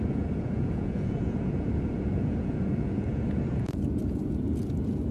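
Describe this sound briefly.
Airliner cabin noise in flight: a steady, deep rumble of engine and airflow.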